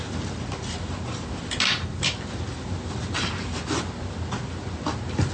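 Soft rustling of paper and waxed linen thread being handled while a journal's binding is hand-sewn, with two louder rustles about one and a half seconds in and a few fainter ones after.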